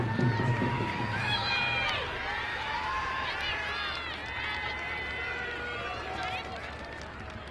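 Several high-pitched voices shouting and calling out, overlapping one another, across an open soccer field.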